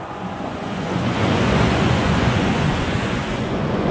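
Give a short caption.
Seawater surging and splashing around a swimmer among concrete pier pillars, with wind on the action camera's microphone.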